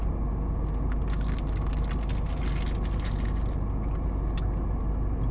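Idling car engine and air-conditioning fan, a steady hum and hiss heard inside the cabin, with scattered crinkly clicks from paper wrappers being handled.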